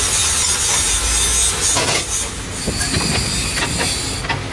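Metal clanks and clicks from clamping a large steel tube into a lathe's four-jaw chuck, over a steady low hum. One loud clank comes about two seconds in, followed by a run of lighter clicks and knocks.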